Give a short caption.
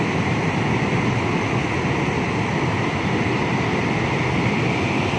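Muddy river water pouring over a weir: a steady, unbroken rush of water.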